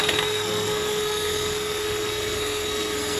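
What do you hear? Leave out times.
Electric hand mixer running at a steady pitch, its two beaters whipping whole liquid cream as it thickens.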